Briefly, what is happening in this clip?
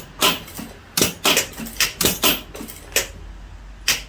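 Straight-stitch sewing machine stitching slowly in short runs along a buttonhole edge.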